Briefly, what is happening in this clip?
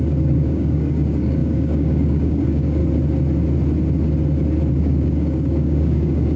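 Boeing 737 jet engines and rushing air, heard as a steady, unbroken drone inside the passenger cabin in flight.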